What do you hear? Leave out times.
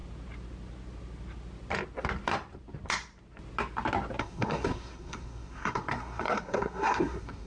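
Shredded cabbage and lettuce crinkling as hands press them into a plastic lunch box. Later a run of sharp clicks and knocks as the lunch-box lids are snapped shut and the boxes stacked.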